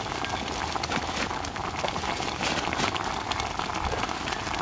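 Soup at a hard rolling boil in a stainless steel billy can on a spirit stove: a steady bubbling hiss dotted with many small pops. It is boiling too vigorously, with the burner at full flame and no simmer ring on.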